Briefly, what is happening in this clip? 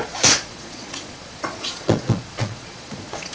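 Handling noise.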